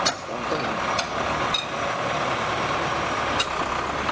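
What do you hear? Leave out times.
Engine of a small tracked loader with a dozer blade running steadily.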